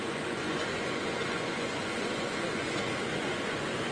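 Steady machine noise, an even rush with no distinct beat or pitch change.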